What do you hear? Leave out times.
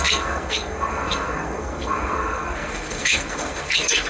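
Barn swallows giving short, sharp chirps.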